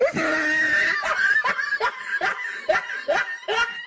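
A person's voice: a loud held shriek, then rhythmic bursts of laughter, about two a second.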